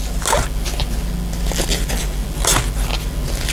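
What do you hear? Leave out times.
Pokémon trading cards handled and flipped through one at a time.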